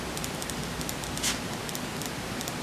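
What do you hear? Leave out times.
Ballpoint pen writing on spiral-notebook paper.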